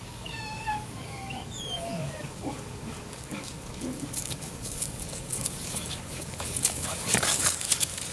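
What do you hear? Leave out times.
Labrador retriever puppies at play.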